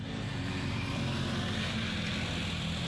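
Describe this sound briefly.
Side-by-side UTV engine heard from inside the open cab, running under load on gravel and sand.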